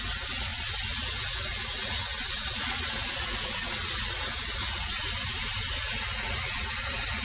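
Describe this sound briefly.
A 13-inch benchtop thickness planer running and planing semi-rough lumber to thickness, a steady hissing machine noise.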